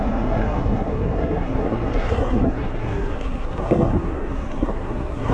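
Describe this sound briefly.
Riding noise from a mountain bike on a trail: a steady rush of wind buffeting a small action camera's microphone over tyre rumble, with several short knocks and rattles from the bike on rough ground.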